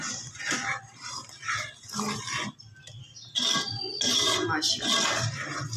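A metal spoon scraping and clinking against the bottom and sides of a metal cooking pot as milky rice pudding (kheer) is stirred, here stirring in freshly added sugar. The strokes are irregular, pause briefly about two and a half seconds in, then come back louder and quicker.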